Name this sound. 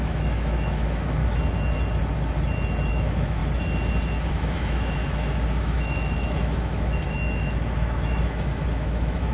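vehicle engine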